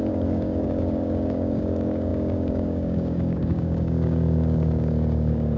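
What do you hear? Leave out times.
Motorcycle engine and exhaust heard from the rider's seat while riding. The engine note climbs and drops several times, with sharp dips between climbs as the rider changes gear and eases the throttle.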